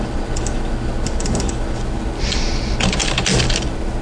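Typing on a computer keyboard: a few scattered key taps, then a quick run of keystrokes about three seconds in, over a steady low hum.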